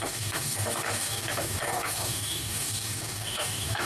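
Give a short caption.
Corn and chicken samosa filling sizzling in a pan over a gas flame, with a steady hiss and a low hum underneath. A wooden spatula scrapes and knocks against the pan a dozen or so times as the filling is stirred.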